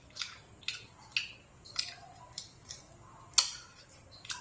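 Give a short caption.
Biting and chewing on satay-fried pork spare ribs.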